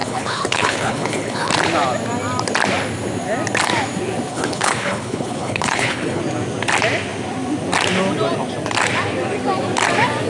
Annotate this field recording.
Into a quiet park, girl scouts playing and a drone filming her.